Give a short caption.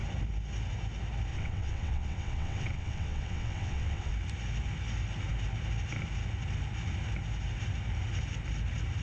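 Steady loud rumble of wind and tyre road noise at a camera mounted low on a car's front bumper, driving at speed.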